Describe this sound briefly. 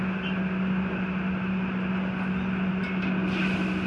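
Gas wok burner running with a steady low hum and roar, with a metal ladle knocking sharply against the carbon-steel wok a few times.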